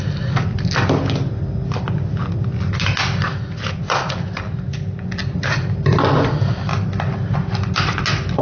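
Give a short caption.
Plastic and card retail packaging being torn and crinkled open by hand, a scatter of irregular sharp crackles and clicks.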